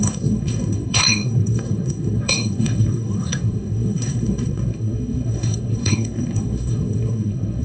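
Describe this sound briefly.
Metal spoon stirring a soft, moist bread-and-onion mixture in a glass bowl: soft squelching with scattered clicks of the spoon against the glass.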